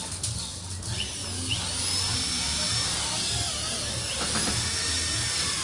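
Outdoor town street ambience: a steady low rumble under a general hiss, with a few faint high chirps.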